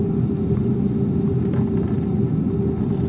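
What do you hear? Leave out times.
Steady rumble of a Boeing 737's jet engines heard inside the cabin as the aircraft taxis.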